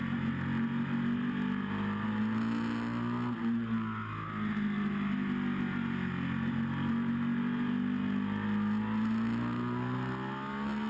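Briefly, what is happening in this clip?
Ducati 1199 Panigale's Superquadro V-twin at full racing pace, revving up and down through the gears on a track lap.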